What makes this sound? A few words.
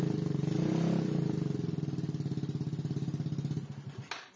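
scooter engine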